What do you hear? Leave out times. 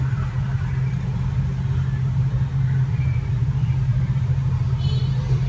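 A steady low rumbling hum throughout.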